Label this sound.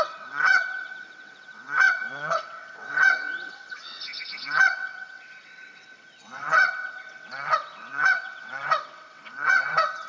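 goose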